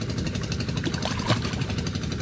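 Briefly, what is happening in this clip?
A small engine running steadily, with a few faint clicks.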